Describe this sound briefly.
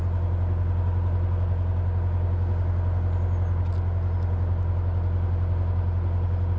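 Narrowboat engine running at a steady speed, a loud low drone with an even pulse.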